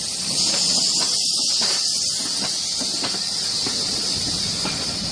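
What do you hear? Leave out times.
Steam hissing steadily from beneath slowly passing railway coaches, escaping from their steam-heating pipes, with the wheels faintly clicking over the rail joints now and then.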